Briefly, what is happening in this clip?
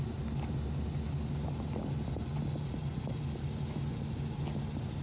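Ford E-350 Super Duty box truck's engine idling steadily with a low hum, while scattered light ticks sound over it, like footsteps crunching on gravel.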